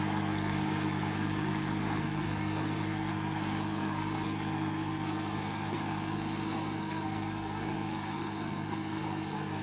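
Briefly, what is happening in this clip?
Kubota tractor's diesel engine running steadily under load as it drags a leveling board through a flooded rice paddy on cage wheels.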